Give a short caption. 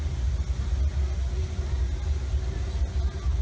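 Steady low rumble in a steam locomotive's cab.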